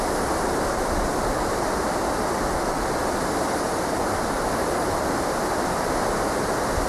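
Steady, even rushing background noise with no distinct events; nothing from the mouse stands out.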